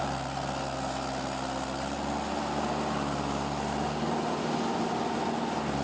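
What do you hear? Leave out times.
Mahindra tractor's diesel engine running steadily as the cage-wheeled tractor puddles a flooded paddy field.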